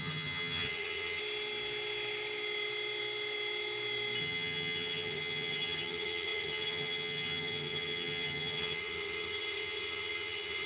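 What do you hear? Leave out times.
Dremel 4000 rotary tool on a flex shaft running at steady speed, its sanding drum grinding against a wooden carving with a steady whine.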